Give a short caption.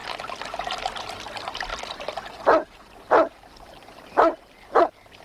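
A St. Bernard lapping water at a trickling stream.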